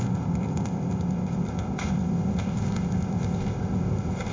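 Small clicks and scrapes of fingers working a plastic nut plate loose from a rusty steel headlight mounting frame, with one sharp click about two seconds in. A steady low hum sits underneath.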